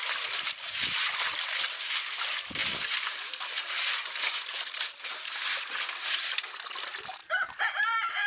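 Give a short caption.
Water pouring from a pipe and splashing into a metal basin of live crabs as they are rinsed by hand.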